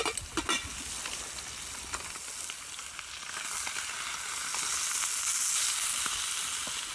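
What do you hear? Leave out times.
Steak and cherry tomatoes sizzling in a frying pan over a wood-fired camp stove, the sizzle building up and staying loud.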